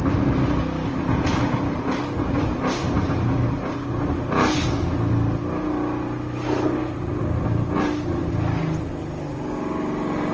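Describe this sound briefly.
2020 Ford Mustang GT's 5.0-litre V8 running through a straight-piped MBRP cat-back exhaust, revved so that its pitch climbs and drops several times.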